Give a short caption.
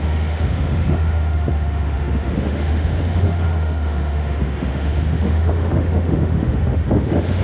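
A vehicle's engine running with a steady low rumble as it drives along a gravel track, with wind buffeting the microphone.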